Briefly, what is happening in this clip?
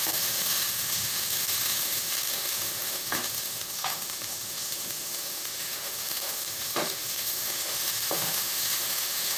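Fresh onion and tomato paste sizzling in hot mustard oil in a kadai while being stirred with a wooden spatula.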